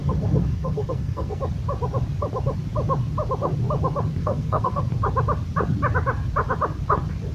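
Chukar partridge (a first-cross maskati chakor) calling: a long run of quick, mostly paired clucking notes that grows louder and more insistent toward the end. A low rumble lies underneath.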